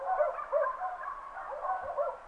Largu, 01.Nov.2008 - 10:00pm
Romania